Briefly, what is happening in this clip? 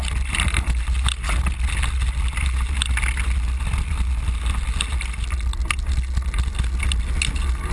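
Mountain bike ridden fast down forest trails, heard on an old GoPro HD Hero: a steady wind rumble on the microphone over the bike's rattling and the tyres crunching on gravel and rock.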